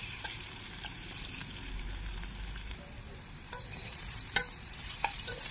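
Sliced onions and green chillies sizzling in hot oil in a steel pan while a metal spoon stirs them, with a few sharp clicks scattered through.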